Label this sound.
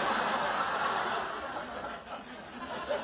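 audience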